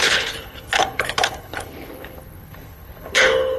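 Steel tube farm gate being handled: a few metal clanks and rattles, then a louder clang a little past three seconds in that rings on briefly.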